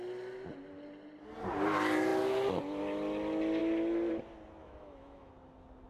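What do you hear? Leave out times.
Porsche 911 GT3 RS flat-six engine running hard on the road.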